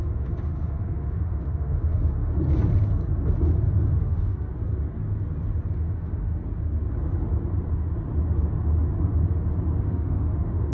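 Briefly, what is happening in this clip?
A car driving on a paved road, heard from inside the cabin.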